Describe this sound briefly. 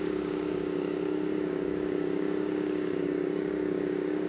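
Honda EM400 portable generator's small engine running steadily, with its DC charging load disconnected.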